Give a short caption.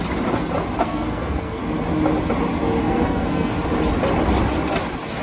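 Demolition excavator's diesel engine running steadily, with scattered clanks and crunches of concrete and metal as it breaks up the building.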